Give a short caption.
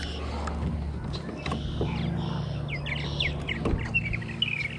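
Birds chirping in short repeated calls over a steady low hum, with a couple of sharp knocks.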